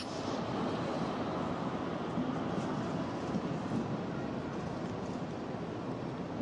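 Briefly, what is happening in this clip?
Intercity passenger coaches rolling slowly past on departure, a steady rumble of wheels on rail.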